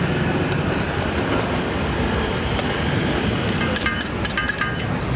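Steady rumble of street traffic, with a quick run of sharp metallic clinks about three and a half seconds in.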